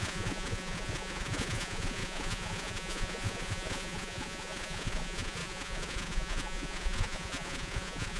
a tunderstorm was expected, but didn't arrive, just a bit of wind, and a few drops.
(Sony PCM D50, Primo EM172)
Berlin, Germany, 30 May